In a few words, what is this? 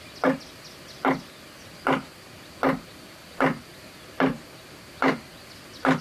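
wood chopping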